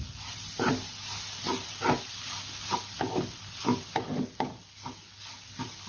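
Spatula stirring and scraping crumbled oncom around a non-stick wok in repeated strokes, about two a second, over a steady sizzle of frying as the oncom is cooked dry.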